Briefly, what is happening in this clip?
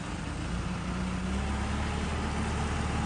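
Sonalika tractor's diesel engine running, its pitch rising and falling as the revs change.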